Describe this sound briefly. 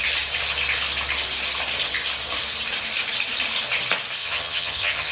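A whole fish frying in shallow oil in a wok: a steady sizzle with constant fine crackling and spitting of the hot oil.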